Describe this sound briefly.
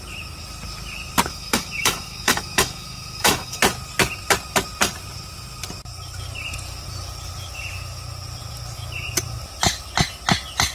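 Split bamboo slats and stakes being handled and knocked together in fence-building: scattered light clicks and clatters.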